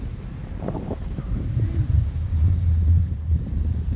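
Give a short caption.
Wind buffeting the microphone.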